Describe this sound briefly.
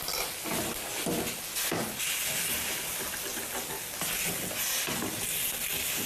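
Mushrooms and wine sizzling in a stainless steel skillet, stirred with a wooden spatula that scrapes and taps against the pan now and then. The wine is boiling so that its alcohol cooks off.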